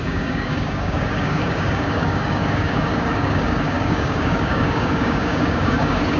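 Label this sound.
diesel engine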